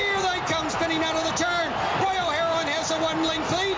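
Speech: a man's voice calling a horse race, talking on without a break.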